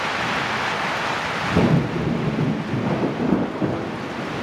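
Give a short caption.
Thunderstorm: steady heavy rain, with several low rumbles of thunder rising out of it.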